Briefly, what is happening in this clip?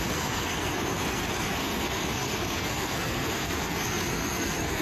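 The Rhine Falls' water rushing in a loud, steady wash of noise.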